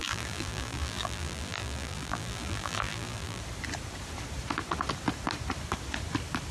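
Small plastic snack bag of apple fruit crisps crinkling as pieces are picked out of it: a few scattered crackles, then a quick run of crackles about four and a half seconds in.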